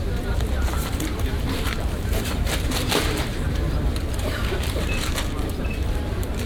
Berlin, Friedrichstr., bookstore - christmas ambience
22.12.2008 15:40, christmas again, which presents other than books? crowded bookstore as usual.
Berlin, Germany